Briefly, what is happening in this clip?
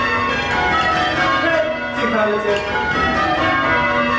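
A ring of eight church bells (tenor about 7 cwt, in B) change ringing: rows of bell strikes running down in pitch, one after another without a break, heard from the ringing chamber.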